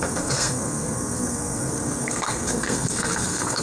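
A single soft knock about half a second in, then a run of light, irregular clicks and crinkles in the last second and a half as the wrapper of a softened stick of butter is handled.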